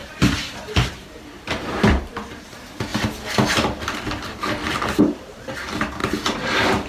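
Scattered knocks and bumps of household handling, a handful of separate hits with light rustling between them; the sharpest knock comes a little past the middle.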